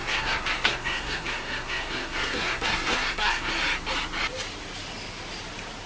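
Eraser rubbing back and forth over pencil lines on a canvas, in quick scratchy strokes about four a second, stopping about four and a half seconds in.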